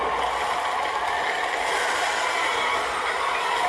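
Movie trailer soundtrack playing a steady, dense wash of rattling, mechanical-sounding effects.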